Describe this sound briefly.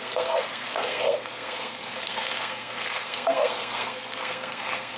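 Gochujang-coated dried squid strips sizzling in a frying pan while a wooden spatula stirs and scrapes through them, as the sauce cooks down.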